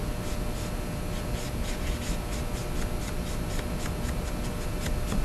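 Paintbrush laying acrylic paint: a quick run of short brush strokes, a few a second, thickest in the second half.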